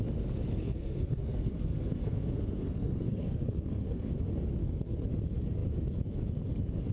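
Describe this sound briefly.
Steady wind rush from the airflow over a hang glider in flight, buffeting the microphone of the wing-mounted camera as a low, even rumble.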